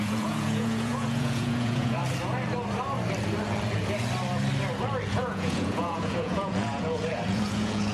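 Several dirt-track race car engines running steadily at low revs.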